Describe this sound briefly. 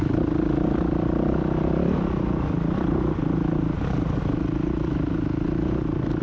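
Dirt bike engine running, its pitch shifting up and down with the throttle.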